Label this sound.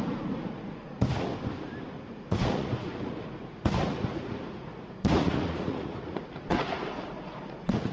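fireworks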